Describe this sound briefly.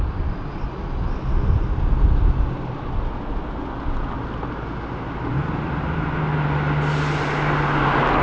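A motorcycle engine pulling away.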